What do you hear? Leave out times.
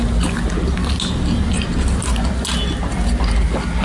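People chewing chicken shawarma wraps: faint mouth sounds with scattered short wet clicks and smacks.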